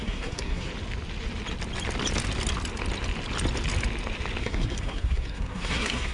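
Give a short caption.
Wind buffeting the microphone over the tyres of a mountain bike rolling fast down a dry dirt trail, with scattered rattles and knocks as the bike goes over bumps.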